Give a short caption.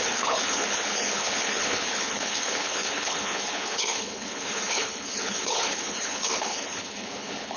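Garlic chives and bean sprouts sizzling as they are stir-fried in a hot steel wok, turned with a metal spatula. The sizzle dies down steadily.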